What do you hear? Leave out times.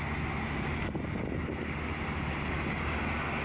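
Steady low machinery drone from the docked cargo ship Taporo VII and its deck crane as it handles a fuel tank container, with wind noise on the microphone.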